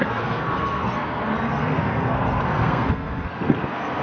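Steady outdoor rumble, as of passing traffic or wind on the microphone, that drops off about three seconds in, with a few faint high chirps above it.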